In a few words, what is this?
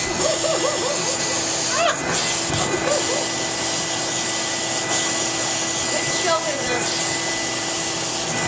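vacuum cleaner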